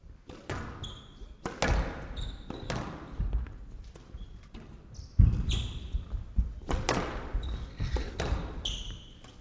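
A squash rally: the ball cracks sharply off rackets and court walls at irregular intervals, the loudest hit coming about halfway through. Short high shoe squeaks on the court floor fall between the hits.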